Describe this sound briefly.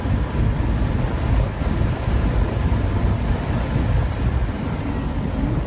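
Porsche Cayman GT4's flat-six engine heard from inside the cabin at track speed, under a heavy rumble of wind and road noise. The engine note rises repeatedly through the gears and dips under braking and downshifting.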